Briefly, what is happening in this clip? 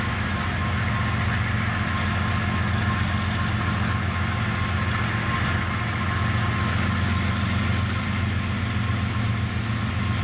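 Diesel-electric freight locomotives working as the train approaches: a steady, deep engine drone with a fainter steady whine above it.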